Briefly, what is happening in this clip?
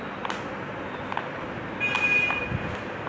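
Slate pencils clicking against each other and against a plastic plate as a hand moves them: a handful of separate sharp taps over a steady background hiss.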